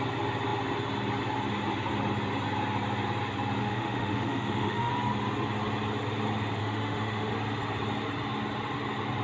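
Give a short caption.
Caterpillar crawler bulldozer's diesel engine running under load while pushing earth.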